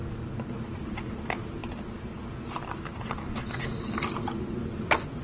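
Wrapped bars of soap being handled and pushed into a dress sock: scattered light clicks and paper-and-fabric rustles, with one sharper knock about four and a half seconds in. Steady high chirring of insects runs underneath.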